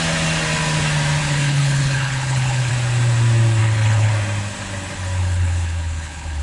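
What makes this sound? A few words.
motor drone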